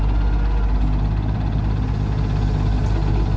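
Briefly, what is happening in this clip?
Diesel engines of a Mahindra tractor idling and a Tata Hitachi EX70 excavator working, a steady low hum.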